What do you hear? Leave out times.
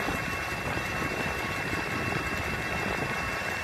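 A vehicle's motor running as it travels.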